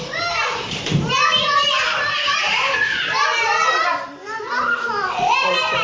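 Several young children shouting and babbling excitedly at play, their high voices overlapping.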